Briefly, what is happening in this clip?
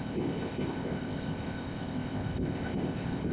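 Hitachi Class 395 electric multiple units, two coupled, running through the station. Their traction motors give a whine of several steady high tones over the continuous rumble of wheels on the rails.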